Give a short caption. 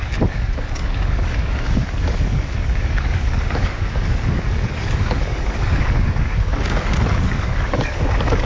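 Wind buffeting the microphone of a mountain bike descending fast, over a constant rumble of tyres on rough trail and frequent rattles from the bike.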